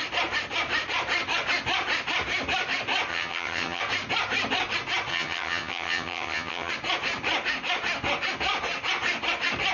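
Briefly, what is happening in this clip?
An Andis GTX trimmer blade is worked back and forth on a 1 Minute Blade Modifier, sharpening its teeth.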